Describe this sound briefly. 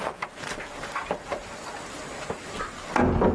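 Hammer blows on wood as a length of timber is hammered onto a wooden post. Sharp knocks come in bursts of four or five.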